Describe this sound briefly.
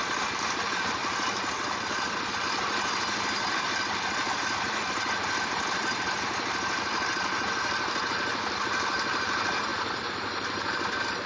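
Stationary engine of a homemade circular sawmill running steadily, with the saw blade spinning free and not cutting.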